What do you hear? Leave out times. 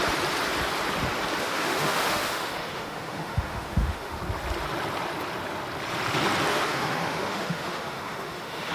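Small waves breaking and washing up onto a sandy beach.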